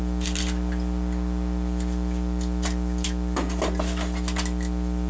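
Steady mains hum, with a scattering of light clicks and taps from hands handling paper and a ballpoint pen on a work surface. The strongest taps come about three to three and a half seconds in.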